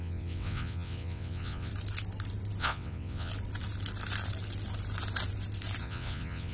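Plastic courier mailer bag crinkling and rustling as it is handled and pulled open by hand, with a sharp snap of the plastic about three seconds in, over a low steady hum.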